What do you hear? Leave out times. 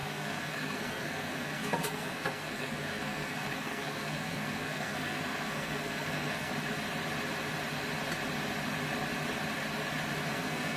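Steady whirring hum of a kitchen fan.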